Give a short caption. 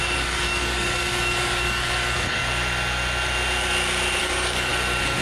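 Align T-Rex 600 ESP electric RC helicopter in flight, heard from a camera mounted on the helicopter itself: a loud, steady rotor drone with several held whining tones over it.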